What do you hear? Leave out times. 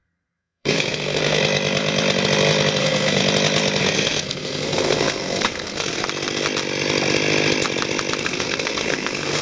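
Stihl MS 500i fuel-injected two-stroke chainsaw running at full throttle, cutting wood with a steady high engine note.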